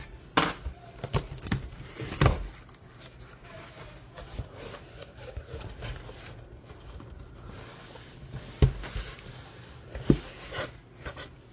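Packing tape being slit along the seam of a corrugated cardboard shipping box and the flaps pulled open: scraping, tape tearing and cardboard rustling, broken by a few sharp knocks.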